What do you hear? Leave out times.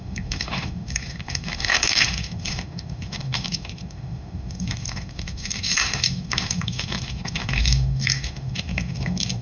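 Hands squeezing and kneading a soft, water-soaked bar of soap, giving faint, irregular wet squishing and crackling crunches as the mushy soap squeezes and breaks apart.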